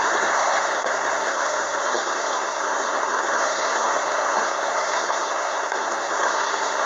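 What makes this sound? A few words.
river rapids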